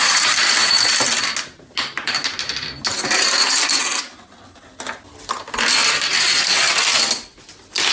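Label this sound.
dominoes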